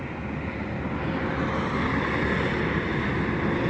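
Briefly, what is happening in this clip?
Road traffic noise.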